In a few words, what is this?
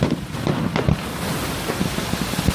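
fireworks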